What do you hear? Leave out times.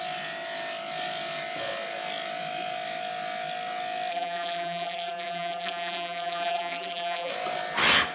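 Electric dog-grooming clippers running steadily as they cut through a matted coat, with a couple of brief knocks.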